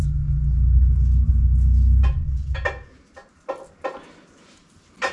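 A deep, steady low rumble that fades out about two and a half seconds in. It is followed by a few light clicks and taps as garlic cloves are peeled with a small knife over a plate.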